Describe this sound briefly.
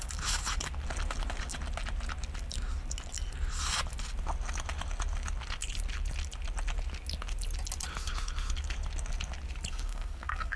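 Close-up eating sounds: chewing and biting, with scattered crisp crunches and small clicks throughout, over a steady low hum.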